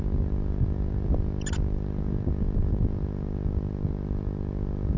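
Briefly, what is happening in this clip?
Barn owls shuffling and preening on wood shavings in a nest box.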